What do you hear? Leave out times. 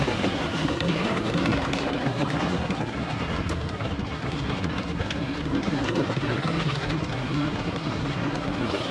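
Automatic car wash heard from inside the car.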